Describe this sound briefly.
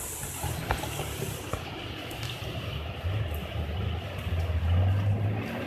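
Rushing water of a river rapid, with a boat's outboard motor running under it.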